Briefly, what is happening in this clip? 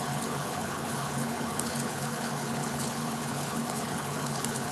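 Marinated duck meat and garlic cloves sizzling on a hot Korean barbecue grill plate, over a steady low hum.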